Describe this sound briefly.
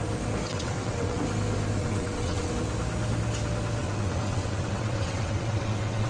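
Diesel engine of a Komatsu PW160 wheeled excavator running steadily as it digs, with a few sharp knocks now and then.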